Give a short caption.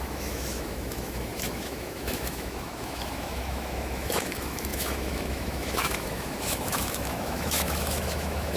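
Footsteps crunching on river-bank pebbles, a handful of separate steps, over a steady low wind rumble on the microphone.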